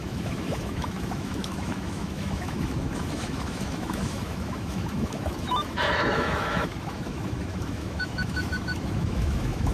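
Wind on the microphone and water washing against a boat, with a low rumble underneath. About five and a half seconds in there is a short, bright, noisy burst, and near the end five quick high beeps.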